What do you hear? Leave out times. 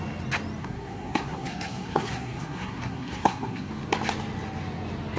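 Tennis rally on a clay court.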